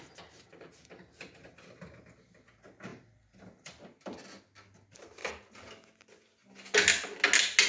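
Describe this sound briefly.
Clicks, knocks and light rattling of hands and a screwdriver working on a car tailgate's plastic trim and fittings.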